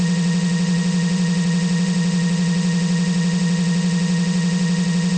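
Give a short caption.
A steady, unchanging low hum with fainter steady higher tones above it.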